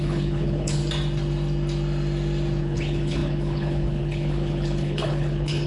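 Eating sounds: scattered small clicks and smacks of people chewing and eating rice and curry by hand, over a steady low hum.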